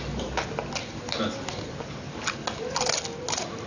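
Boxer dog crunching a biscuit: a series of sharp, irregular crunches, thickest about three seconds in.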